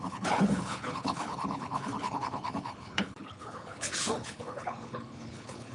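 Wood glue squeezed from a plastic bottle, sputtering and squelching in fast little pulses for the first couple of seconds. Then wooden pieces are set down on a wooden table top: a light click about three seconds in and a louder knock a second later.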